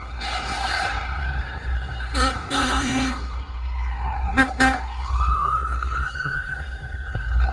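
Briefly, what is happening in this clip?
Fire engine sirens, several at once, in overlapping slow rising and falling wails.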